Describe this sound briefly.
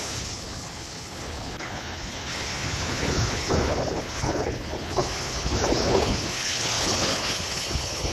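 Large waves breaking and crashing against a concrete seawall at high tide, in repeated surges of spray and surf, with wind buffeting the microphone.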